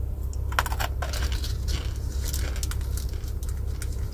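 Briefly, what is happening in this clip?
Close-up chewing and crunching of dry edible clay pieces (clay gems) in the mouth, with scattered sharp crunches.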